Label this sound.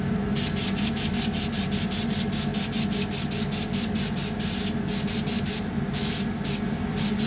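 airbrush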